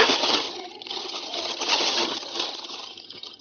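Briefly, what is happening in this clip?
Plastic snack wrappers crinkling and rustling as a monkey handles them and tears at them with its teeth. It comes in three bursts.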